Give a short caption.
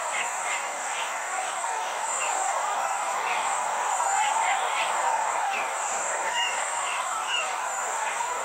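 Outdoor ambience of insects trilling at a high pitch, the trill coming and going, with many quick high chirps of small birds scattered through it over a steady hiss.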